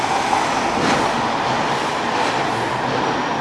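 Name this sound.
traffic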